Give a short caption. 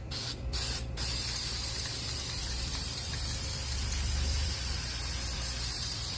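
High-heat paint being sprayed onto bare steel.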